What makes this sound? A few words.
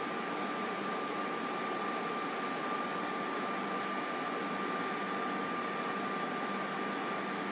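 air blower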